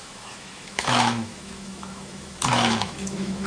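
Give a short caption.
A person chewing ravioli close to the microphone, with mouth sounds and scattered sharp clicks and taps.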